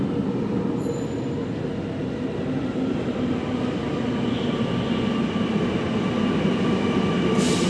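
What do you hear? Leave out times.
An Alstom Metropolis electric metro train pulls into the platform. Its rumble grows louder as it nears.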